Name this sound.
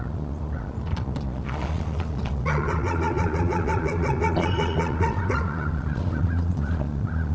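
dog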